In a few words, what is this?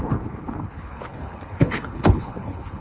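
car door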